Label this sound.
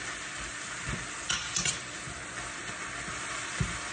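frying pan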